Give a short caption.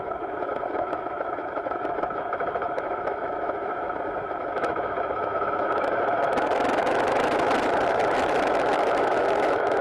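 Motorcycle engine running at a steady pitch.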